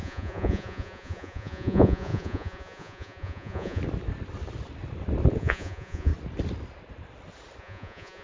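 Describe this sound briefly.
Wind buffeting the microphone in uneven gusts.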